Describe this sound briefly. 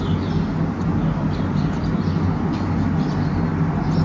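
Weaver bird singing.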